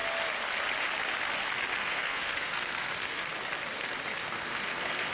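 Large arena crowd applauding steadily at the end of a skater's program.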